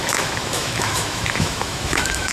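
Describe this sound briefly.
Footsteps on dry fallen leaves and grass, with a few sharp crunches at irregular intervals.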